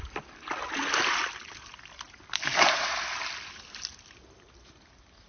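Muddy water sloshing and pouring as a plastic bucket scoops it from a flooded tractor rut and tips it out, bailing the rut: one splash about half a second in and a louder one around two and a half seconds in.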